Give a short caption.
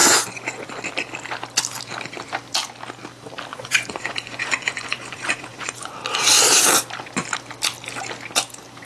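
A person slurping and chewing cheese bolognese spaghetti.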